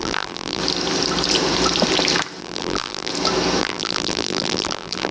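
Macaroni, ground beef and tomato sauce being stirred together with a utensil in a large pan: wet squelching and sloshing, with many small clicks and scrapes of the utensil against the pan, easing off briefly about halfway through.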